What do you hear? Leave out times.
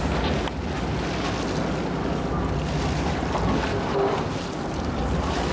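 Sportfishing boat's engines running steadily at low speed, a constant low hum under the rush of wind on the microphone and water along the hull.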